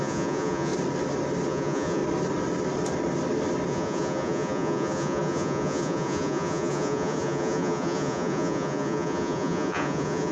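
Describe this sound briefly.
Steady hum and hiss of a small tiled room.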